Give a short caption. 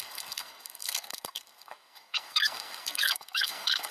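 Footsteps crunching through dry leaves and undergrowth, many sharp crackles.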